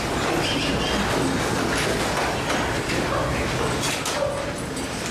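Indistinct murmur of people talking and moving about in a meeting room, with a few scattered knocks.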